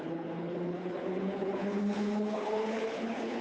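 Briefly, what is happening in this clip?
Hamburg S-Bahn electric multiple unit pulling out of the station, its traction motors giving a whine of several tones that climbs in pitch as the train gathers speed.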